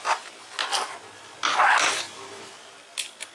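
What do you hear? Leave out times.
Irregular plastic clicks, knocks and scrapes from a laptop's case and a screwdriver being handled while the laptop is taken apart and turned over. There are a few longer scraping rubs among the short clicks.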